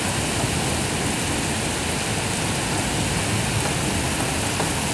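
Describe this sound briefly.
Steady rain falling during a thunderstorm.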